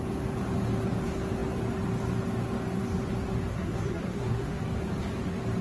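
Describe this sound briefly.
Car wash tunnel machinery running: a steady rushing noise over a low hum.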